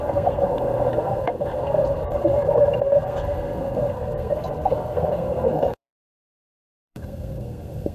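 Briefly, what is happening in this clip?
Underwater swimming-pool ambience as heard by a submerged camera: a steady murky water noise with a constant hum and gurgling.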